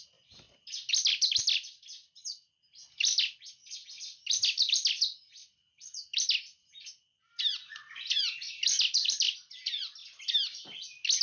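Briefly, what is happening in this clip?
Bar-winged prinia (ciblek) singing.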